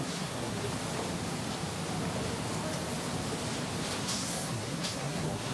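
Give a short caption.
Steady, loud hiss of room noise in a hushed church sanctuary, with a few faint scattered sounds from the congregation.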